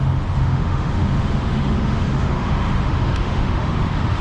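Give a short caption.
Steady low hum of a motor vehicle engine idling.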